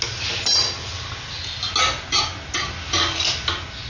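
Metal spoon clicking and tapping against a steel mixing bowl as baking powder is spooned into flour: one sharp click under a second in, then a run of lighter taps.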